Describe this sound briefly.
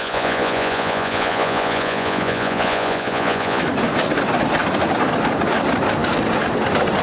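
Underwater explosive charge going off: a few sharp cracks.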